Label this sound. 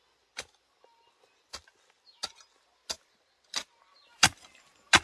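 hoe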